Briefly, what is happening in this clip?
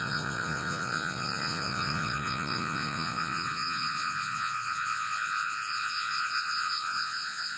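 Night chorus of calling insects and frogs: steady, overlapping high trills at several pitches, one of them pulsing rapidly on and off.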